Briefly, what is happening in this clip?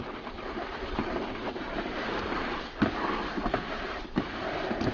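Summer toboggan sled running down a trough-style toboggan run: a continuous loud rumble and scrape of the sled in the trough, with frequent irregular clicks and knocks.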